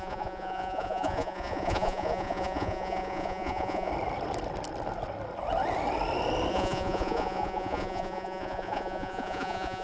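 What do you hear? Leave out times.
Radio-controlled off-road truck heard from its own onboard camera: the motor and gears whine, the pitch rising and falling again and again as the truck speeds up and slows down, over the rumble of tyres on dirt and gravel.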